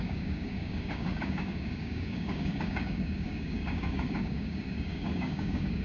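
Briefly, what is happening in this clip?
Empty coal hopper wagons of a long freight train rolling past: a steady low rumble of wheels on rail.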